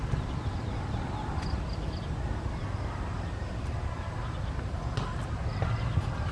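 Steady low outdoor background rumble, with a few short sharp clicks in the second half.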